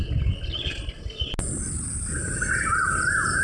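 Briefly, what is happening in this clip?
House sparrows chirping, single chirps and quick repeated runs of chirps.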